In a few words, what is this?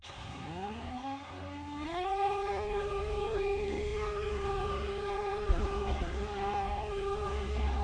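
orbital sander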